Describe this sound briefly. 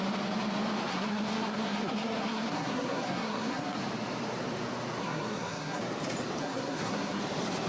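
Metra commuter train departing: stainless-steel bilevel passenger cars rolling past at close range on their steel wheels.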